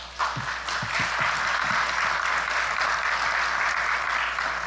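Audience applauding, a dense patter of many hands clapping that starts about half a second in and tapers off near the end.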